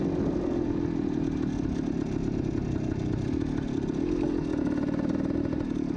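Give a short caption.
1972 Yamaha RT2 360's single-cylinder two-stroke engine under way, revving up and dropping back with the gear changes.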